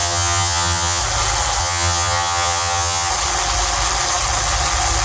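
Steady hiss of a compressed-air aerosol generator at about 3 atmospheres, blowing Varidol mist through a nozzle into a beehive during a timed treatment against varroa mites.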